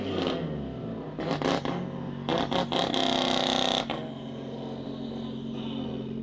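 Turbocharged 2.5 TFSI inline-five in a Golf 7.5 R, its revs falling away at first. Over the first four seconds it sends out several bursts of sharp exhaust pops and crackles, then settles into a steady, lumpy idle.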